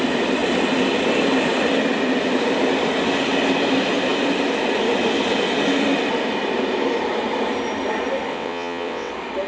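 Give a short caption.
Czech class 749 'Bardotka' diesel-electric locomotive passing with an express train.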